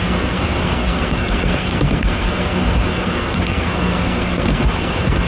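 Computer keyboard typing: scattered keystrokes in short runs, the loudest run about two seconds in.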